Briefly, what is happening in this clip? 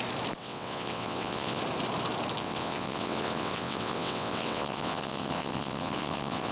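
Rain falling steadily in a thunderstorm.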